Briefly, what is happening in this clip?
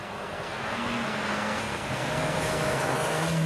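Volvo rally car on a gravel stage.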